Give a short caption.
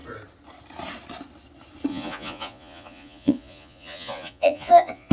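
A small cardboard box being opened by hand and a light bulb pulled out of it: rubbing and scraping of the cardboard with scattered light clicks and knocks.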